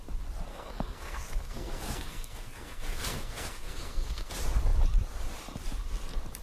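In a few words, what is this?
footsteps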